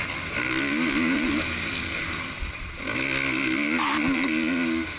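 A 450-class motocross bike engine, heard from an onboard camera, revving hard in two surges with easing off between them, over a rush of wind on the microphone.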